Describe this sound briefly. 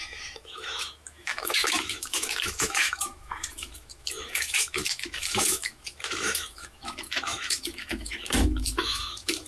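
Close-miked chewing of fish eaten by hand: wet, irregular smacking and clicking of lips and mouth, with some crunching.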